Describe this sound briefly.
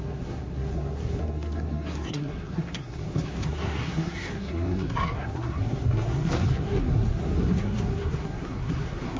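Car being driven, heard from inside the cabin: a steady low engine and road rumble with frequent small rattles and knocks.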